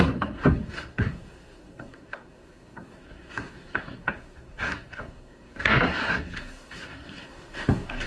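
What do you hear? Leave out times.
Wooden boards knocking and clattering as they are pushed and fitted into place.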